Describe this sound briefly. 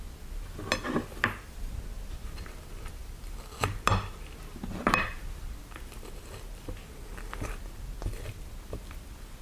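Wooden fork knocking and scraping against a plate as it cuts into a soft onion omelette.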